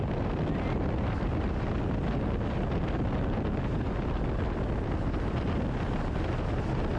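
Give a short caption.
Steady wind rush buffeting the action-camera microphone on a moving Honda CB500X motorcycle, with the bike's parallel-twin engine running underneath.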